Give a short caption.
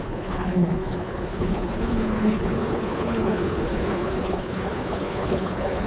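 Honey bees buzzing at a hive entrance: a steady hum of many wings whose pitch wavers up and down, with brief louder buzzes now and then as single bees fly close past.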